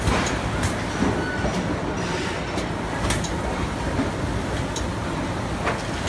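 CTS automatic film-wrapping (shrink-wrap) packaging machine running: a steady mechanical noise of conveyors and drives, with sharp clacks about once a second as it cycles through wrapping the boxes.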